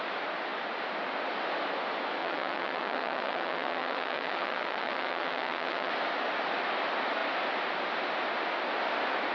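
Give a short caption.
Steady wash of ocean surf.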